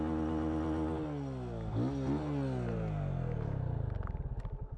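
Motorcycle engine revving up, holding steady for about a second, then its pitch slowly falling as the revs drop, with a short throttle blip about two seconds in.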